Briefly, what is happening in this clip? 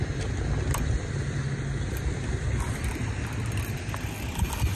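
Steady rush of fast river water under a low rumble of wind on the microphone.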